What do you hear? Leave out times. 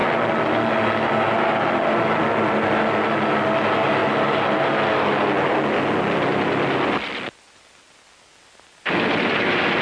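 Propeller aircraft engine drone, loud and steady with its pitch slowly shifting.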